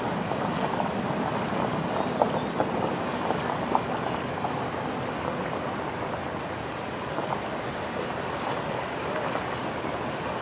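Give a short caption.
Steady outdoor rush of river water and wind.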